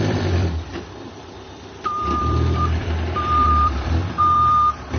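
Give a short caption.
Old Toyota Dyna dump truck manoeuvring over dirt, its engine revving up and dropping back in repeated surges.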